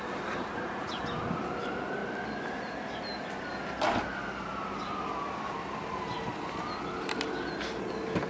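A siren wailing, its pitch rising and falling slowly about every three to four seconds. A few sharp clicks sound over it, the loudest about halfway through.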